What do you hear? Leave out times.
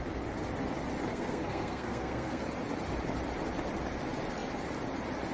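Steady rushing noise of a storm.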